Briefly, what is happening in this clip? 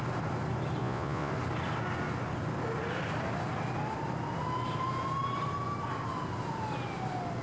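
Emergency vehicle siren wailing in the distance.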